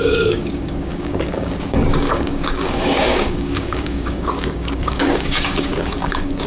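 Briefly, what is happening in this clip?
Close-miked chewing and mouth sounds of a person eating cream pasta, with scattered soft clicks and wet smacks at an irregular pace and a few louder ones.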